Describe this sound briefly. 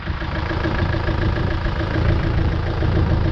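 Land Rover Defender's engine running steadily as the 4x4 drives a dirt track.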